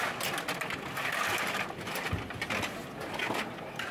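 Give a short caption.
Stiga table hockey game in rapid play: the control rods rattle and the puck and plastic players clack against each other and the boards in a string of sharp clicks.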